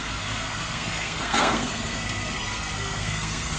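Reach stacker's diesel engine running steadily under load while the machine carries a container, with a brief sharp burst of noise about halfway through.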